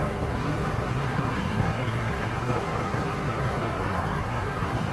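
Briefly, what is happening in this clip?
Car engine and tyre noise heard from inside the cabin, running steadily while driving on a paved road.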